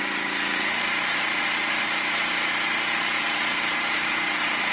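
Honda GX390 13 hp single-cylinder petrol engine running steadily under load, driving a pressure washer's plunger pump.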